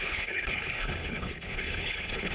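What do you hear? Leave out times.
Onboard sound of an electric Traxxas Slash RC short-course truck racing on dirt: a high motor and gear whine over tyre and chassis rumble.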